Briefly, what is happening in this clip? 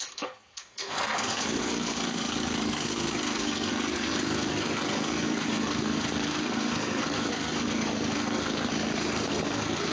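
1958 Evinrude Fastwin 18 HP two-cylinder two-stroke outboard, its lower unit in a tub of water, being started.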